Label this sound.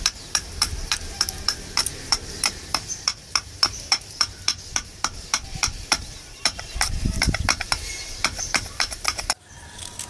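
carving knife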